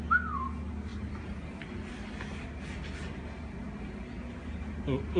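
Steady low mechanical hum, with one short whistle-like chirp falling in pitch about half a second in.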